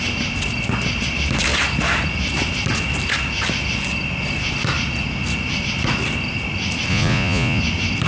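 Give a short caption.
A basketball bouncing on an outdoor court.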